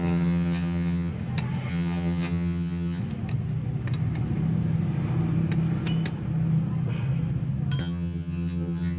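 Light, irregular metallic clicks and taps of a socket driver working the bolts on a car starter motor's end cap during reassembly, with a brief clink about seven and a half seconds in. Underneath runs a steady low hum.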